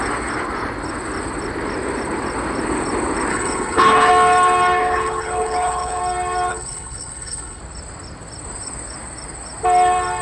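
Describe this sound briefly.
O-gauge model trains running on the layout's track with a steady rolling rumble.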